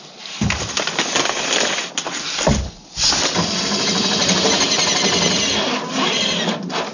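A few knocks and rustles of lumber being handled, then a handheld cordless drill runs steadily for about three seconds, driving a screw to fasten a wooden whaler board to the bracing brackets on the foundation forms.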